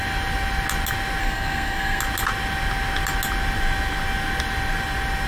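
Computer mouse clicking: a handful of sharp clicks, several in quick pairs, over a steady hiss and a faint steady tone in the recording.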